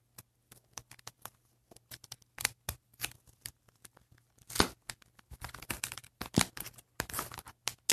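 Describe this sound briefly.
Toy packaging being torn and crinkled open by hand.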